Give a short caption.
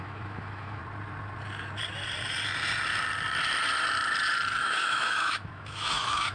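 Wood lathe running with a steady motor hum while a turning tool scrapes against the spinning wood. The scraping swells and eases in uneven strokes.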